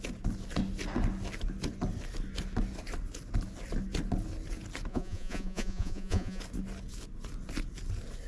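Hands working pizza dough on a work surface, with irregular soft knocks and taps, several a second, over a low background hum.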